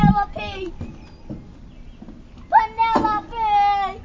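A child's high-pitched voice shouting, a short call at the start and then a long drawn-out call near the end.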